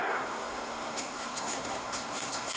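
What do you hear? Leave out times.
Steel grooming scissors snipping a Maltese puppy's facial fur.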